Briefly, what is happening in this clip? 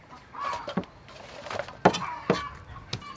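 Chickens clucking in the background while a cleaver scrapes and chops a barracuda on a thick wooden chopping block.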